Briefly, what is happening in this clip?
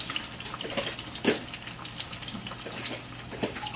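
Sparse, faint clicks and light knocks of cooking at a kitchen stove, over a low steady hum.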